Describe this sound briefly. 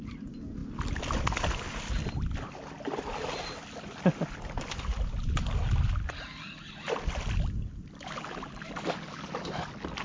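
Hooked snook thrashing at the surface beside a kayak as it is fought in, water splashing and slapping in irregular bursts, with low rumbling gusts on the microphone.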